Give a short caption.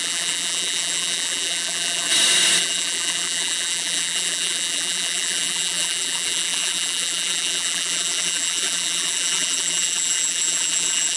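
Ultrasonic CNC spindle cutting quartz crystal: a steady machine whine made of several high tones.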